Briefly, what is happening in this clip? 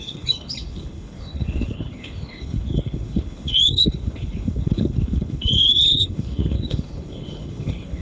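Oriental magpie-robin singing: phrases of clear rising whistles and harsher short notes, broken by pauses.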